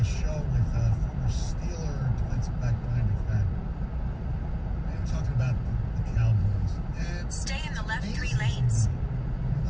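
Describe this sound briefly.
Car cabin noise while driving at highway speed: a steady low road and engine drone.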